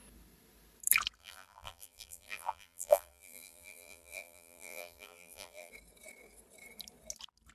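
Wire whisk clicking and scraping against a glass bowl as hot milk is whisked into egg yolks. It starts with a few sharp knocks, then settles into an even stroke of about two or three a second.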